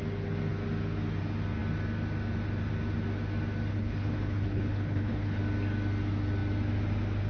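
Steady low machinery hum with a faint hiss, holding at one pitch throughout.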